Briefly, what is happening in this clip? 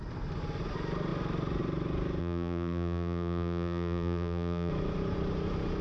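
Motorcycle engine running at a steady pitch over a constant hiss of wind and road noise.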